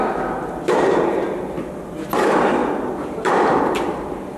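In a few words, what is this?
tennis ball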